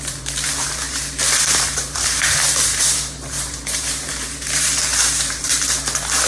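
Plastic bags of diamond-painting drills crinkling in short, irregular rustles as they are handled, over a faint steady low hum.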